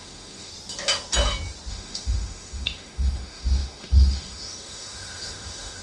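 Wire mesh skimmer clinking against a steel frying pan twice about half a second in, then several soft low bumps as it presses puris down in hot oil so they puff up. A faint sizzle of frying oil runs underneath.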